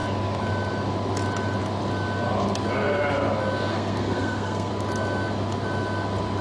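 Reversing beeper on an RC construction model, beeping evenly about once every three-quarters of a second over a steady electric hum and background noise. A short pitched call sounds about three seconds in.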